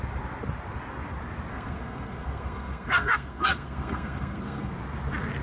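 Hungarian Pumi puppy giving three short, high play barks in quick succession about three seconds in.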